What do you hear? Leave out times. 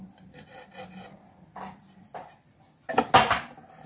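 Kitchen knife cutting a soft rolled bread-and-cream piece on a metal plate.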